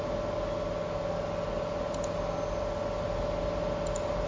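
Computer mouse clicking, a short double tick about two seconds in and again about four seconds in, over a steady electrical hum and hiss.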